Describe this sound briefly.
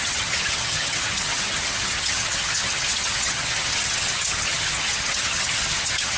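Steady rain falling: a dense, even hiss with many individual drops ticking sharply.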